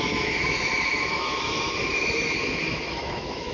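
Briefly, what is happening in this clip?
EVS1 Sapsan high-speed electric train (Siemens Velaro RUS) passing through the station at speed.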